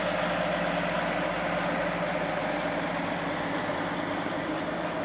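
Funkey narrow-gauge diesel locomotive's engine running steadily as the train passes, hauling freight wagons.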